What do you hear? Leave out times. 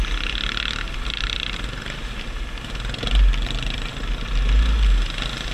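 KTM 500 EXC dirt bike's single-cylinder four-stroke engine running under way on a dirt trail, with wind buffeting the microphone.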